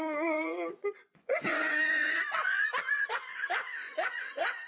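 Young people laughing: a wavering, drawn-out laugh, a short break, then a loud outburst followed by a run of short laughs about two a second.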